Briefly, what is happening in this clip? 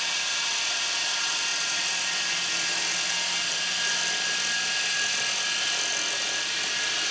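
CNC wire-cutting machine for foam and mineral-wool slabs running: the motor-driven wire loop runs over its pulleys as it cuts through a white slab, a steady whine with a high hiss.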